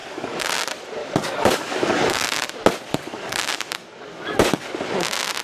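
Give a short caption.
Aerial fireworks bursting overhead: an irregular series of sharp bangs, about ten in all, some coming in quick pairs, with a noisy crackle and hiss between them.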